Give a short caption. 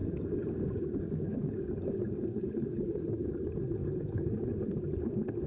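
Steady, muffled underwater noise, mostly low rumble, with air bubbling from the surface-fed sea-walk helmets.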